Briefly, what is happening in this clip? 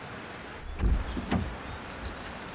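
Someone climbing into the driver's seat of a Škoda Superb Combi: a few dull thumps and rustles from body and seat.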